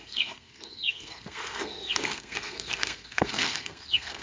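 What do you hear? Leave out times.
Chickens calling nearby: a steady string of short, high chirps, each falling in pitch. A few sharp knocks from a knife cutting through the roasted chicken come in between.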